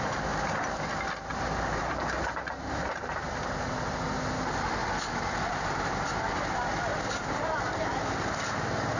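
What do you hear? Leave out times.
Excavator's diesel engine running steadily, with people talking over it.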